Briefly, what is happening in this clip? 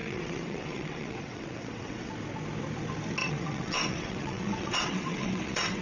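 Sharp metallic clinks from an adjustable hand reamer and its T-handle wrench being turned through a Hino truck steering knuckle's kingpin bore, reaming the new kingpin bushes to size.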